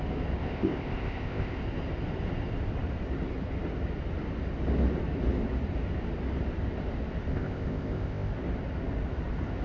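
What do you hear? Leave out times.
Running noise inside a Keikyu 1000 series electric train car, Mitsubishi full-SiC VVVF set: a steady rumble of wheels on the rails that swells and eases as the train travels.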